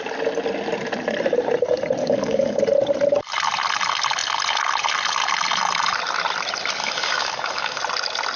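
Spring water running from a hose into a bottle, with a tone that rises slightly as the bottle fills. About three seconds in it changes abruptly to louder, hissier water pouring from the hose and splashing onto rocks, which drops away near the end.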